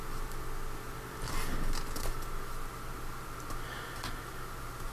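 A few faint clicks and paper handling sounds from fingers pressing a small sticker tab onto the edge of a paper planner page.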